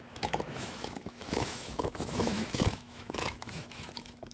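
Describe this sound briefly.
Blue heeler (Australian cattle dog) gnawing on a big bone.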